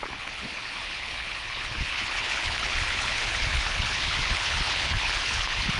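Chopped meat frying in oil in a wok: a steady sizzle that swells about one and a half seconds in and stays strong, with low bumps and rumbles underneath.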